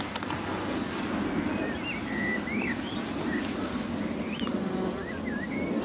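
Honeybees buzzing around an open hive as its comb frames are lifted out: a steady low hum, with a few short chirping bird calls and light clicks over it.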